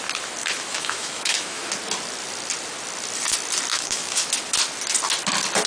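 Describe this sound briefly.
Crinkling of a foil Yu-Gi-Oh booster pack wrapper and cards being handled: irregular, sharp little crackles and clicks.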